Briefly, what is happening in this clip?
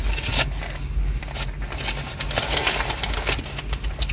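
Someone chewing a bite of doner kebab meat in naan with onions, mixed with short bouts of paper crinkling as the kebab is handled in its wrapping.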